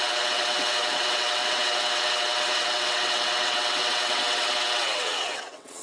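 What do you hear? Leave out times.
Small milling machine's spindle running steadily with a 1.5 mm four-flute carbide end mill cutting a shallow pocket, a steady whine over a rasping cut.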